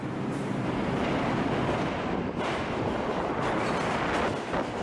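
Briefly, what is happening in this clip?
New York City subway train moving along the platform of an underground station, a loud steady rumble with its wheels rattling over the track.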